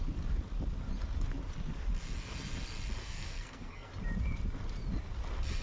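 Wind rumbling on the microphone of a moving bicycle. Twice, about two seconds in and again near the end, a hiss of bike tyres churning through loose sand rises over it.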